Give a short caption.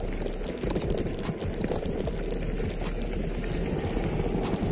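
Mountain bike rolling down a rough dirt trail: steady wind rumble on the camera microphone, with frequent rattles and knocks from the bike over the bumps.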